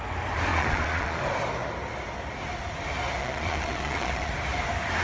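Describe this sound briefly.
A First Great Western High Speed Train (Class 43 diesel power cars with Mark 3 coaches) passing through the station at speed.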